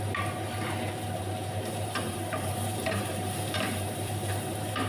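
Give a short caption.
Wooden spatula stirring sliced red bell pepper and carrots in a hot frying pan, over a steady sizzle. There are about six sharp taps and scrapes of the spatula against the pan.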